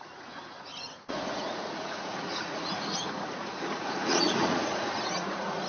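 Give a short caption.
Outdoor coastal ambience.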